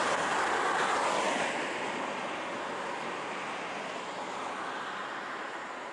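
A small hatchback car passes close by: a rush of tyre and road noise that swells to its loudest about half a second in, then fades away into steady, lighter traffic noise from cars in the far lanes.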